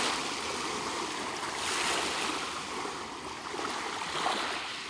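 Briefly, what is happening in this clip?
Small waves lapping and washing at the shoreline of a calm sea, swelling and easing.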